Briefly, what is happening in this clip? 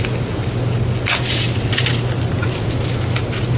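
Scattered small clicks, crinkles and scrapes as dry yeast is added to warm water in a stainless-steel measuring cup and stirred with a spoon.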